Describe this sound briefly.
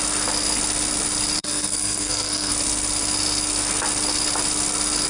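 Steady hum and hiss of an old camcorder recording, with a few faint clicks or knocks.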